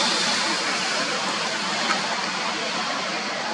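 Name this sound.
ambient noise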